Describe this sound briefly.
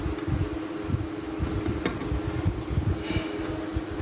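Steady background hum at one pitch over a low rumble, of the kind a fan or air conditioner makes, with a few faint ticks.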